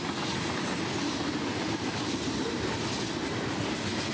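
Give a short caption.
Freight cars (covered hoppers and tank cars) rolling past at close range: steady rumble of steel wheels with a clickety-clack over the rail joints.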